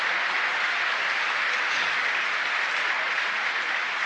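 Steady applause from a crowd.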